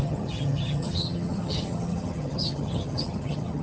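Short high-pitched chirps, about one every half second to second, over a low steady hum.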